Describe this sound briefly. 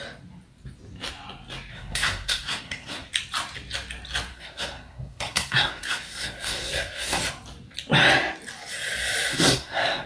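Close-up eating sounds: wet chewing and mouth clicks on spicy cucumber salad with octopus, broken by several breathy sniffs and hissing breaths of someone eating very hot food.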